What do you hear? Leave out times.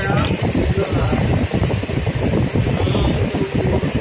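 Indistinct voices talking over a steady background din.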